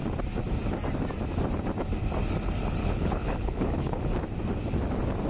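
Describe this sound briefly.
Heavy downpour: a dense, steady hiss of rain, with wind rumbling on the microphone.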